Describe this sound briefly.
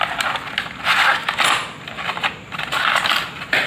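A cardboard box and clear plastic blister pack being opened and handled by hand: irregular crinkling, crackling and clicking of the packaging throughout.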